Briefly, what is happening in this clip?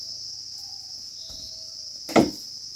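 Steady high-pitched chorus of insects, crickets or similar, with scattered light knocks and taps.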